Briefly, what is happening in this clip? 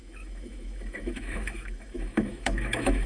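Choppy river water slapping and splashing against a small boat's hull in a fresh breeze.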